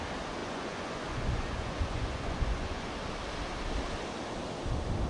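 Atlantic surf at high tide: waves breaking and foam washing up the beach in a steady rush, swelling a little every second or two.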